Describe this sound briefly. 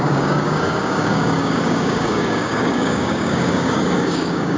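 Fire trucks pulling out on an emergency call, diesel engines running.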